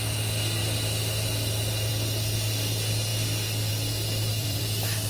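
Matsuura MC500V vertical machining center milling a metal part, its spindle and cutter giving a steady low hum, over a continuous hiss of compressed air from a blow gun clearing chips at the cutter. The highest part of the hiss drops away about four and a half seconds in.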